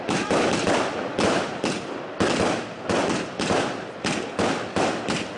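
Aerial fireworks going off in a rapid, even series of bangs, about two a second, with crackling between the bursts.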